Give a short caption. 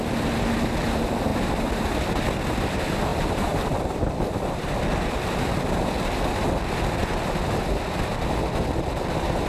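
Heavy wind rushing over the microphone of a Suzuki Hayabusa sport bike at motorway speed. The inline-four engine is a faint steady hum underneath.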